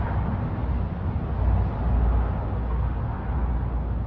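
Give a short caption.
Off-road electric scooter riding.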